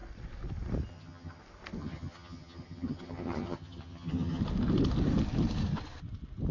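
Mountain bike rolling down a dirt forest trail: tyres on the ground, with short rattles and knocks from the bike over bumps and wind on the microphone. A louder rumbling stretch comes a little past the middle, lasting about two seconds.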